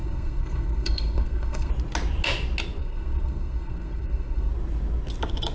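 Hard plastic playset pieces being handled and pressed into place, making a few small clicks with one sharp snap about two and a half seconds in and a few more clicks near the end.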